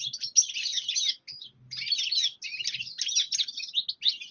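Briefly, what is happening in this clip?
Caged finches, European goldfinches and Eurasian siskins among them, singing at once: a dense, continuous high twittering and trilling.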